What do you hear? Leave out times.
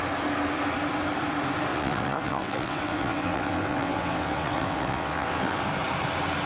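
Yanmar YH850 rice combine harvester running steadily under load as it cuts rice, a constant engine-and-machinery drone with a steady hum.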